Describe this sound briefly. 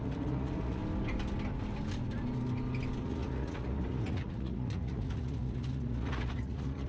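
Turbocharged Subaru WRX flat-four rally engine pulling hard inside the caged cabin, revs rising and falling through the corners.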